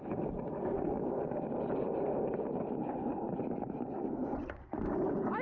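Skateboard wheels rolling on concrete pavement with a steady gritty rumble. Near the end come a sharp clack as the board pops off the curb in an ollie, a brief lull while it is in the air, and a second clack as it lands, after which the rolling resumes.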